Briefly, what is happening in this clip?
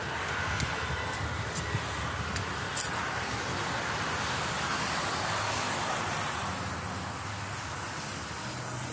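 A curved, sickle-like knife chopping into a palmyra palm fruit (nungu).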